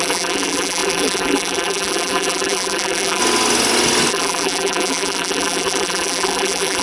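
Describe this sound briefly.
Home-movie film projector running with a steady mechanical clatter.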